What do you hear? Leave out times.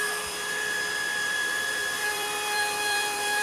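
Cordless Milwaukee plunge router running steadily at speed, its cutter routing out a hinge recess in the edge of a wooden door through a hinge jig template, with a steady motor whine over the hiss of the cut.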